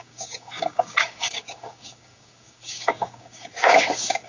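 Paper rustling and light clicks as a small paper booklet tucked into a handmade journal is handled, then a journal page is turned about four seconds in; the page turn is the loudest sound.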